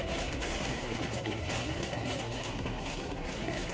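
Shopping cart rolling over parking-lot asphalt, its wheels and basket rattling steadily.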